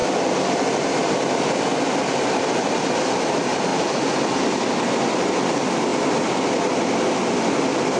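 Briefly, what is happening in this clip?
The two large drying blowers of an automatic rollover car wash, running at full speed and blowing a steady, loud rush of air over a just-washed car. This is the drying stage after the wash, with a faint even hum under the air noise.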